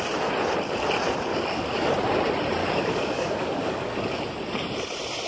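Skis sliding and scraping over packed snow, with wind rushing over the phone's microphone; the rush swells in the middle and eases near the end.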